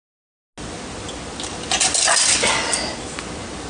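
Silence, then after a cut a brief metallic rattle and clicks about two seconds in as a steel tape measure is handled at the baseboard, over faint room tone.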